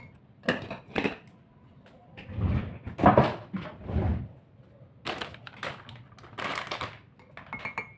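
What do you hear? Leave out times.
A plastic spoon scooping instant coffee granules out of a glass jar and tipping them into a ceramic mug, with irregular scraping and rustling of the granules. Several short clinks against the mug ring briefly.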